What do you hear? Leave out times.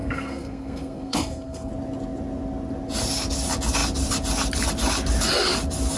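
Water dripping and splashing as a whetstone is wetted by hand from a bucket and rubbed over.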